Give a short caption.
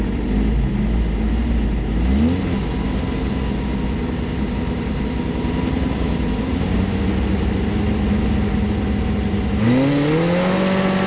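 Formula Vee's air-cooled Volkswagen flat-four engine heard from on board.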